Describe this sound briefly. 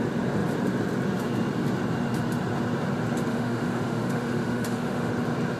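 Cabin running noise of a Series 100 Shinkansen train: a steady rumble of wheels on rail.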